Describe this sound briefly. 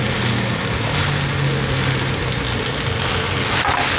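Shredded taro and pumpkin pancake sizzling as it pan-fries in oil, with a spatula scraping and tapping against the pan a few times as the sections are lifted and flipped.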